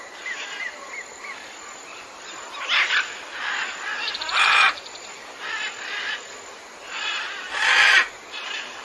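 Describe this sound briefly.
Several birds calling.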